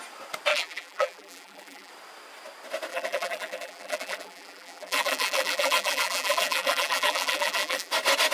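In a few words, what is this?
scraping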